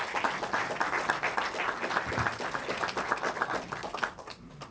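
Audience applauding, many hands clapping at once; the clapping thins out and stops shortly before the end.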